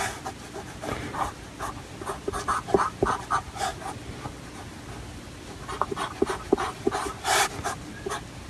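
Pencil drawing on paper: faint, short scratchy strokes in quick runs, with a pause of about a second and a half midway.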